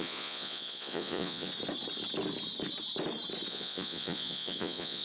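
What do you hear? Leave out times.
Fireworks finale barrage at close range: a continuous chorus of overlapping high, shrill whistles over dense, rapid crackling and bangs, with no let-up.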